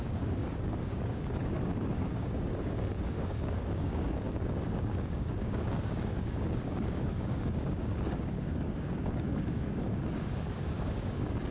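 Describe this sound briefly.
Wind rushing over the microphone of a Kawasaki 1400 Concours riding at a steady road speed, a loud, even roar, with the bike's inline-four engine and tyre noise underneath.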